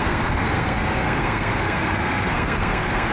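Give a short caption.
Steady drone of bulk-cargo handling machinery: the sugar discharge hopper, its conveyor and the ship's grab crane running, with a thin high whine over it.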